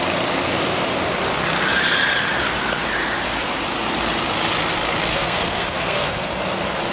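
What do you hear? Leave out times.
Engines of several Prokart racing karts running at race speed as a pack goes through the corners. The sound is steady and dense, with no break.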